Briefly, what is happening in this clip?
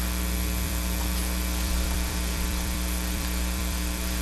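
Steady electrical mains hum.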